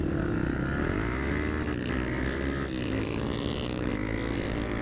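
Trail motorcycle engine running under load, its pitch rising and falling as the throttle is worked.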